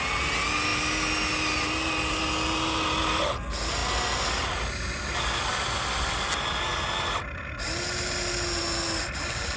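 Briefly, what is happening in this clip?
Electric motors of a Huina remote-control toy excavator whining as the boom, arm and bucket move, over a steady mechanical hum.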